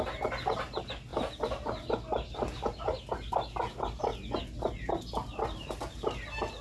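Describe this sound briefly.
Chickens clucking, a steady run of short clucks in quick succession, with higher, thinner calls mixed in now and then.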